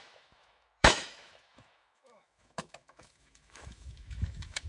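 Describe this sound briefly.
Handgun shots fired in quick strings of two to six, about twenty in all, with gaps while the shooter moves. A steel target rings after one of the shots.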